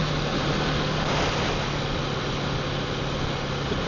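Single-cylinder trail motorcycle engine running steadily under load as the bike rides up a rutted dirt lane, with rough wind and ground noise over it.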